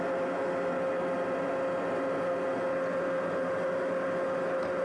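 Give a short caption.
A steady mechanical hum holding one constant pitch, over a low whir.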